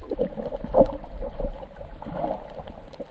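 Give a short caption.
Muffled underwater water noise picked up through a submerged action camera: irregular gurgling and low rumbling of water moving around the camera as the swimmer moves along the seabed.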